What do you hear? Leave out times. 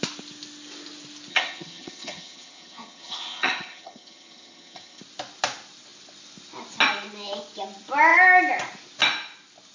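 Hands squishing and kneading raw ground meat in a bowl for burger patties, with irregular soft knocks of hands and bowl.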